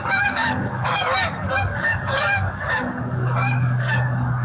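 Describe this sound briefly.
A flock of geese flying overhead, honking repeatedly with many calls overlapping. The honking comes in two spells.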